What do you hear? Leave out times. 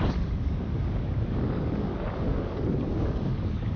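Wind buffeting the camera's microphone as the skydiver descends under the parachute canopy: a steady, loud rush that is heaviest low down.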